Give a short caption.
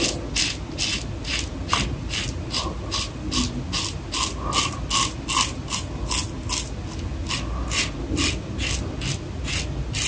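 TGS Valynor safety razor with a KAI blade scraping through lathered stubble on the against-the-grain pass.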